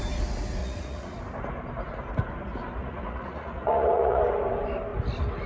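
Low rumble of a Sydney Trains Tangara electric train moving at the platform, then, about three and a half seconds in, a train horn sounds once for about a second, several tones at once.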